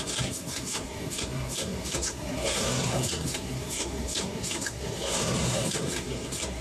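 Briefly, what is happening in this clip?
Automated motor winding machine's loading and transfer system running through its cycle: a steady patter of small mechanical clicks.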